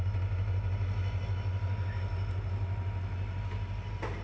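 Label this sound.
diesel locomotive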